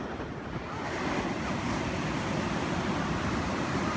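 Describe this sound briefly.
Ocean surf: a small wave breaking close by and its foam washing up the sand.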